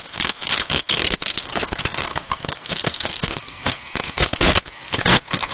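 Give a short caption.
Hammer knocking on wooden framing studs in quick, irregular blows as a stud is driven into place.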